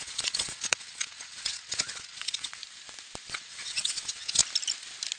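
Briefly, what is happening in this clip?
LEGO bricks from the 3179 Repair Truck set being handled and fitted together by hand: scattered small, light plastic clicks and rattles.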